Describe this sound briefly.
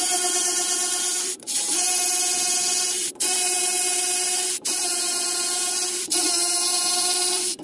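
Cordless electric ratchet spinning out differential cover bolts in short trigger pulls.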